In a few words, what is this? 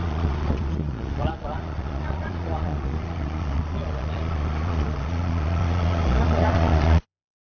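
police siren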